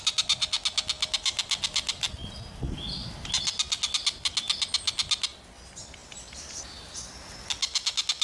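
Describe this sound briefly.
Oriental dollarbird (tengkek buto) giving its fast chattering 'kek-kek-kek' call.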